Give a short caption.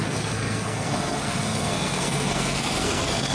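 Street traffic.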